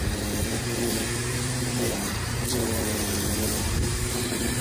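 An engine running steadily at an even, low pitch, with a few faint low thuds.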